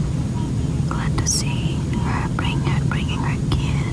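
A person whispering softly from about a second in, over a steady low hum.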